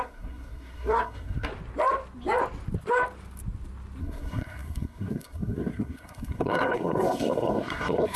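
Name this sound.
dog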